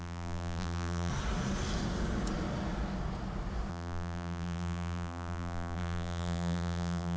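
Steady road noise inside a moving car: a low rumble of tyres and engine, with a brief click about a second in.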